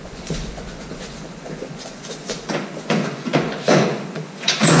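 Scattered light footsteps and knocks, becoming more frequent, then one louder clatter near the end.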